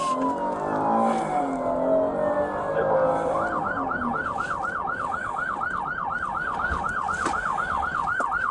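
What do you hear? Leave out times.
Police car siren cycling through its tones: a long wail falling away.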